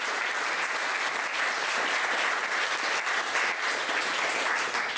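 Audience clapping: steady applause from a roomful of people, dying away near the end.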